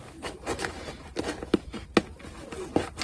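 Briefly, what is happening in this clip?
Vinyl seat cover being pulled, folded and smoothed by hand over a mower seat, rustling and rubbing, with scattered small knocks and clicks.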